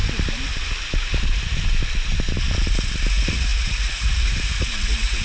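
Steady rush of a small waterfall and its stream, with irregular low thumps and knocks throughout.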